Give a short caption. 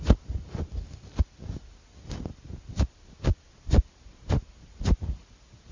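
ASMR ear-cleaning sounds.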